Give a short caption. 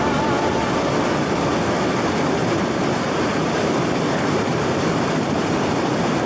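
Flash-flood torrent of muddy water rushing over boulders in a stream bed.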